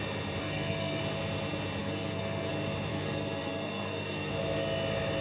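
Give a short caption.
Bosch Maxx 4 WFC 1200 front-loading washing machine spinning at its top spin speed of about 1200 rpm: the drive motor and drum give a loud, steady whine of several held tones over a rushing noise.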